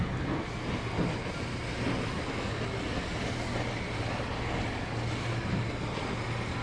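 Handheld butane blowtorch flame hissing steadily as it sears the scaled skin of a sea bream fillet, over a steady low hum.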